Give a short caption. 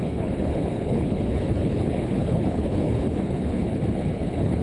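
A moving vehicle's engine hums steadily under wind rushing over the camera's microphone.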